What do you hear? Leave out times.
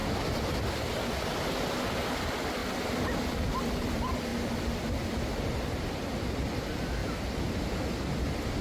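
Sea surf breaking and washing up a sandy beach, swelling and easing, with wind rumbling on the microphone.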